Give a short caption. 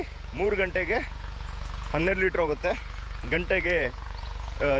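A man talking in short phrases, with a steady low hum running underneath.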